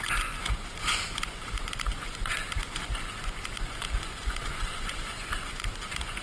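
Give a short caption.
Skis swishing and hissing through deep powder snow in a steady run of turns, with irregular louder swishes and a low wind rumble underneath.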